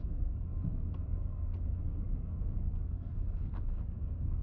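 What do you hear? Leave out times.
Truck engine running at low speed, a steady low rumble heard from inside the cab.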